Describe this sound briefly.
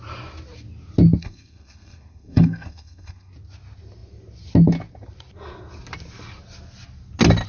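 About a dozen hard blows, the first few spaced out.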